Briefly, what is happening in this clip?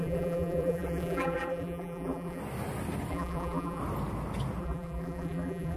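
Truck engine running, with two horn blasts.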